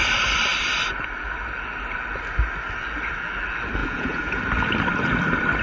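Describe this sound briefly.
A scuba diver breathing through a regulator underwater.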